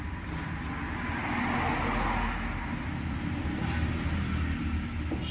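Steady low rumble of road traffic, with a vehicle passing and swelling loudest about one to two seconds in.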